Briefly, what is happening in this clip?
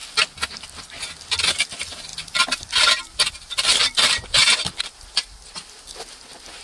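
Shovel digging and scraping in stony soil, with irregular crunches and clinks of stones against the blade.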